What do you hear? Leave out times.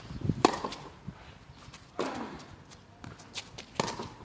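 Tennis rally on a hard court: sharp pops of the ball coming off the rackets and bouncing on the court, about five in all, two of them clearly louder than the rest.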